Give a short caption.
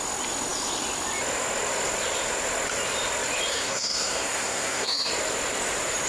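A steady, high-pitched insect trill holding one pitch, with scattered short chirps and a few light clicks.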